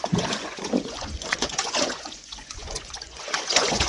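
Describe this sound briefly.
Water splashing and lapping in irregular bursts as a hooked carp is played close in and breaks the surface.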